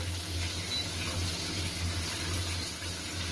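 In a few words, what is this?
frying steak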